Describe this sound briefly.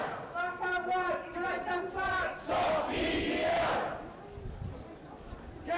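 Crowd of protest marchers shouting a slogan together in loud, repeated bursts.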